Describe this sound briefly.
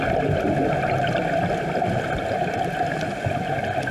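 Underwater sound of a scuba diver breathing through a regulator.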